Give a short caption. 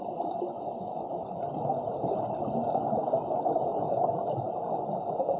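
Continuous underwater rush and gurgle of water with scuba divers' exhaust bubbles, muffled.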